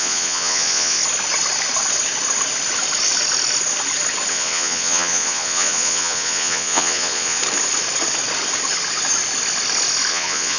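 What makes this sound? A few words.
insects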